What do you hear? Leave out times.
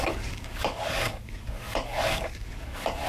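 Kitchen knife slicing a peeled onion thin on a cutting board: a knock each time the blade goes through to the board, with a rasp of the blade through the onion layers between.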